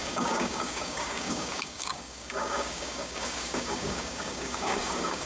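Small metallic clicks and handling rattles of screws and T-nuts being threaded onto a steel linear guide rail, with a sharp click just under two seconds in and another right after.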